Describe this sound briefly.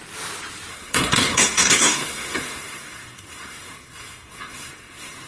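Plywood blanks and a steel ruler knocked and set down on a wooden workbench.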